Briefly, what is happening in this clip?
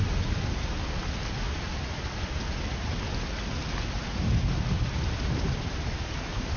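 Steady heavy rain with rolling thunder.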